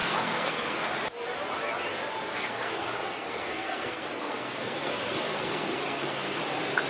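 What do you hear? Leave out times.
City street noise from road traffic, broken by abrupt cuts.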